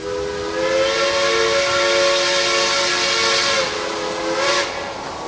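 Steam locomotive whistle blowing a long held chord of several tones over a hiss; the pitch wavers and sags about four and a half seconds in, then steadies again.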